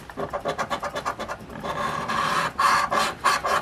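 A coin scratching the coating off a lottery scratch-off ticket in quick back-and-forth strokes, a dry rasping scrape that gets louder about halfway through.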